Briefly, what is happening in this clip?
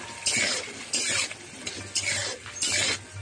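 Flat metal spatula scraping and stirring raw banana pieces through spice paste in a kadai, in irregular strokes over a light sizzle.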